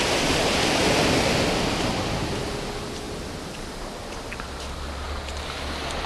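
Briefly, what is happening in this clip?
Small waves washing up on a sandy shore, with wind on the microphone.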